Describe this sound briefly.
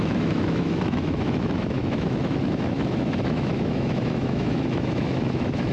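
Harley-Davidson Iron 883 Sportster's air-cooled V-twin running through a Vance & Hines exhaust while riding at cruising speed, with wind rush on the microphone.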